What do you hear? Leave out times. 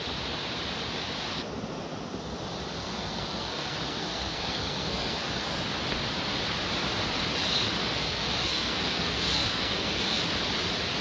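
Small mountain stream rushing over rocky cascades.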